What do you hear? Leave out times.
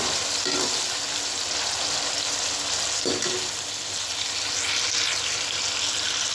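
Onions, tomatoes and whole green chillies sizzling in hot oil in an aluminium karahi, with a slotted metal spoon clicking against the pan now and then.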